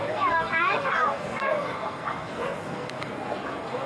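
Children's voices at a playground: a quick run of high-pitched calls in the first second or so. A single sharp click follows, then quieter background.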